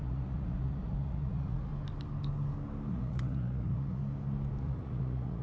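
Steady low hum of a motor running nearby, with a few light clicks around two and three seconds in and a sharper click at the very end from handling the baitcasting rod and reel.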